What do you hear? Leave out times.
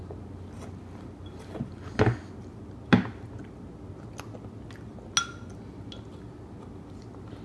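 A toddler's small plastic spoon knocking and clicking against a plastic bowl and high-chair tray while he eats. There are four louder knocks at uneven intervals and fainter clicks in between, over quiet chewing.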